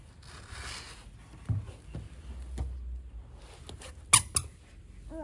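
Toddler's squeaky shoes squeaking with her steps: two sharp, high squeaks about four seconds in, then lower squeaks near the end that rise and fall in pitch.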